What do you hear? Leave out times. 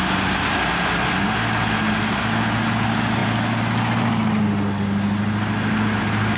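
Fire engines' diesel engines running at a fire scene.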